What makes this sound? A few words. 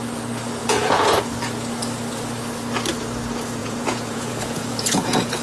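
plate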